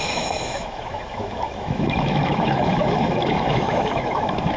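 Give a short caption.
Scuba diver breathing through a regulator, heard underwater.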